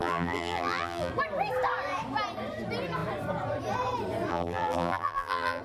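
Several girls talking over one another in lively overlapping chatter.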